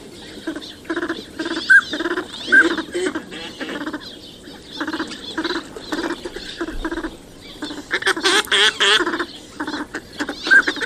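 Northern pintail ducks calling: a steady run of short quacking calls, two or three a second, with a few brief whistled notes mixed in and a denser flurry of calls about eight to nine seconds in.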